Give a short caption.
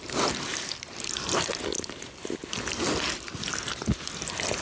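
Mitsuuma rubber boots squelching and sucking in deep, wet mud, giving an irregular run of wet squishes and crackles.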